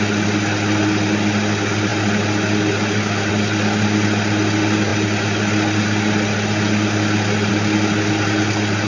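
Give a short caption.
Steady low mechanical hum over a faint hiss, unchanging.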